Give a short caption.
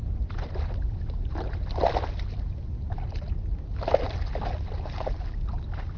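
Water splashing and sloshing in several bursts as a cast net full of tilapia is hauled out of shallow lagoon water, the netted fish thrashing at the surface.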